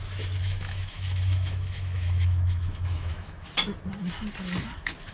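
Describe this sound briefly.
Close-miked eating sounds: a person chewing and handling food.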